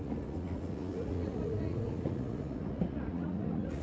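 Electric EMU local train rolling slowly alongside another train's coaches: steady wheel-and-rail rumble with a low electric hum and a few sharp clicks from wheels over rail joints or points.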